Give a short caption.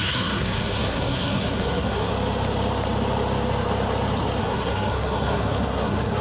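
Kubota M108S tractor's four-cylinder turbo diesel idling steadily.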